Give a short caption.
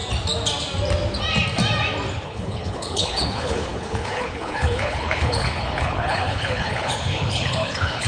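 Basketball bouncing on a hardwood gym floor during play, with overlapping crowd voices and shouts, echoing in a large gymnasium.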